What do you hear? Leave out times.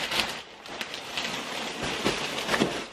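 Plastic mailer bag and plastic-wrapped clothing crinkling and rustling as the package is torn open and a garment pulled out.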